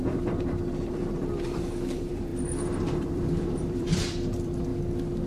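JNR 189-series electric train heard from inside the carriage as it pulls out of the station: steady running noise with a constant hum, and a brief hiss about three and a half seconds in.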